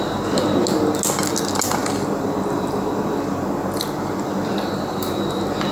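Cooked blue swimming crab being pulled apart by hand: a few short cracks and clicks of shell as the meat is picked out, with faint wet handling.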